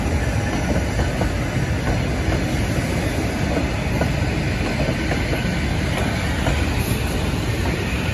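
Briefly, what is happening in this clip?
An EP2DM electric multiple unit passing close by, with the steady noise of its wheels running on the rails.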